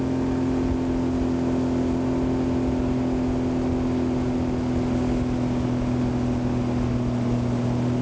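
A boat's outboard motor running at a steady speed while under way, holding an even pitch throughout.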